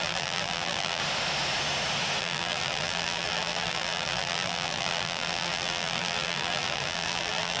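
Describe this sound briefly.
Boeing 737-700's CFM56 jet engines running steadily.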